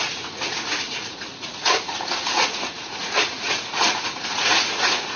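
Clear plastic garment packet crinkling and rustling as a folded kurti is pulled out of it, with a handful of sharper crackles.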